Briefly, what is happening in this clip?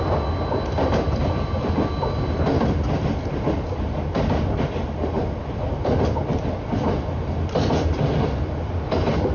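Running sound of a Hankyu 7300 series electric train with a Toyo IGBT VVVF inverter.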